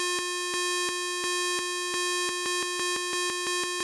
Sound effects > Objects / House appliances
Electromagnetic Field Recording of Christmas Tree LED #002 Long
Electromagnetic field recording of a Christmas Tree LED (Light Emitting Diode). This is a longer recording capturing the whole lighting sequence. Electromagnetic Field Capture: Electrovision Telephone Pickup Coil AR71814 Audio Recorder: Zoom H1essential
christmas, coil, electric, electrical, electromagnetic, field, field-recording, LED, light, Light-Emitting-Diode, lighting, magnetic